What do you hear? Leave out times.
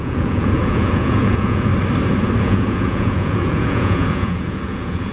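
Boeing C-17 Globemaster III's four jet engines running loud with a heavy rumble as the big transport rolls along the runway.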